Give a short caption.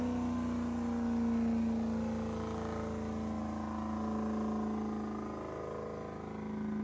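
Ford unibody F-100 pickup doing a burnout, its rear tires spinning and smoking.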